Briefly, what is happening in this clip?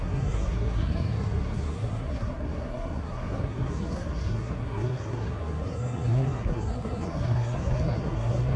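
City traffic: motor vehicle engines running and passing close by.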